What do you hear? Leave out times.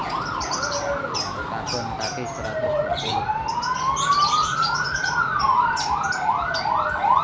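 Emergency vehicle siren.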